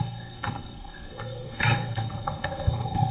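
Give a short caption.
Small clicks and taps of a screwdriver and wire ends against the terminal block of a generator changeover switch as wires are fastened into it.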